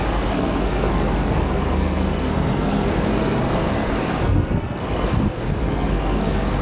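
Steady wind rumble on the microphone over a low background hum from the open-air monorail platform and the waiting train. The rumble dips and wavers briefly about four and a half seconds in.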